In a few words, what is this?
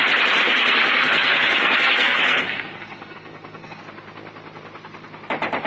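machine gun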